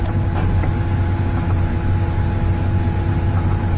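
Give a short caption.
Steady low electrical hum from the recording chain, with a faint steady higher tone.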